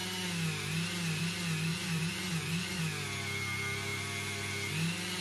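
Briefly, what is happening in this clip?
Flexible-shaft rotary tool running with a small abrasive wheel, its motor whine dipping in pitch again and again as the wheel is pressed onto the brass plaque's raised letters to sand them back to bare metal.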